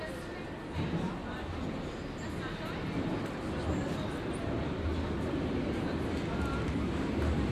Stadtkern, Essen, Deutschland - essen, berliner platz, subway station
At the subway station, Berliner Platz.
The sound of peoples voices and steps on the gate way. Then two trams access the station, people enter and the trams leave.
An der U- bahn Station Berliner Platz. Der Klang der Stimmen von Menschen und Schritten auf den Bahnsteigen. Dann die Ankunft von zwei Bahnen. Menschen gehen in die Bahnen. Abfahrt.
Projekt - Stadtklang//: Hörorte - topographic field recordings and social ambiences